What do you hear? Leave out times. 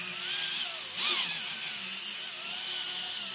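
Electric drill with a sanding-disc attachment, running at speed and sanding a wooden board, with a steady motor whine.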